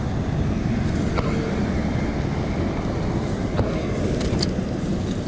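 Steady low wind rumble on the microphone, with a few sharp clicks, the loudest about three and a half seconds in.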